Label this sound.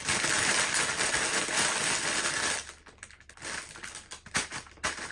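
earbud case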